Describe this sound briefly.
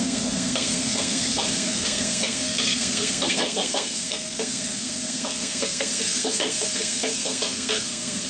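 Minced meat sizzling in hot oil in a wok while a metal ladle stirs and scrapes it.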